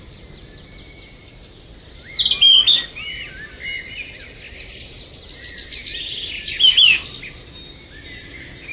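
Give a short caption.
Yellow-rumped flycatcher singing.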